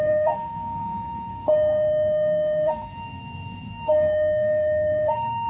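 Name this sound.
level crossing alarm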